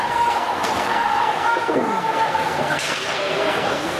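Ice hockey game sounds in an indoor rink: a long steady held call over voices, then a sharp crack of a stick or puck about three seconds in.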